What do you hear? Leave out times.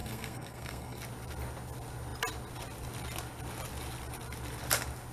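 A small plastic parts bag being handled and worked open by hand: light crinkling and scattered clicks.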